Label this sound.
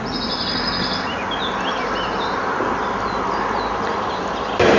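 passing vehicle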